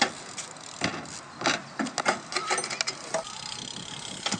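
BMX bike rolling on skatepark asphalt, with irregular sharp clicks and knocks from the bike.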